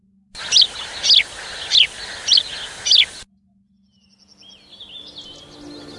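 A bird calling five times at an even pace, each call a sharp note sliding down in pitch, over a steady hiss; the sound cuts in and out abruptly. Near the end, faint chirps of birds fade in.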